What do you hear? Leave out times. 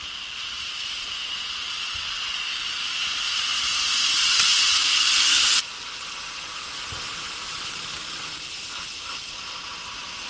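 Tyres hissing on a wet, slushy road as vans pass, over a steady hiss of falling sleet and rain.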